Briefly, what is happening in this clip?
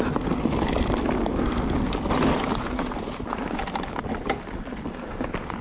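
Kellys Swag 50 mountain bike riding down a dry, leaf-strewn dirt trail: tyres rolling and crunching through leaves and dirt, with many small clicks and knocks from the bike rattling over bumps and roots.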